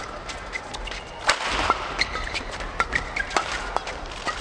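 Fast men's doubles badminton rally: rackets striking the shuttlecock in quick succession, a sharp hit about every half second, the loudest about one and a half seconds in. Short squeaks of shoes on the court floor come between the hits, over a haze of arena crowd noise.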